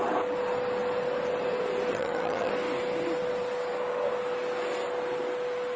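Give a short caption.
Steady mechanical hum with a constant mid-pitched tone, over which come scattered clicks and knocks of metal parts and a hand tool as a sewing head is fastened onto its mounting bracket.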